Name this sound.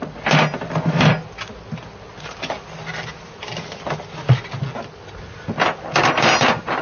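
pouring liquid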